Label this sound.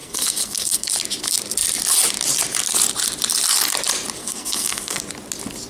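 card pack wrapper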